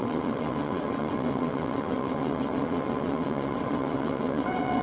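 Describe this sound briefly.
Stadler diesel multiple unit approaching slowly, its diesel engine running with a steady hum.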